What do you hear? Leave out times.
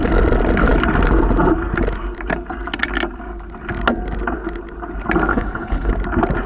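Riding noise from a moving bicycle.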